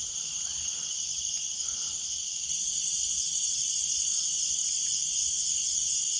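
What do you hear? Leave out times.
Steady chorus of crickets and other night insects, several shrill trilling bands sounding together without a break, over a faint low rumble.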